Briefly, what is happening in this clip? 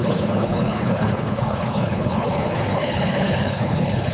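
Claas Jaguar 970 forage harvester running under load, chopping whole-crop triticale with a Direct Disc header and blowing it into a trailer, a steady, heavy machine noise.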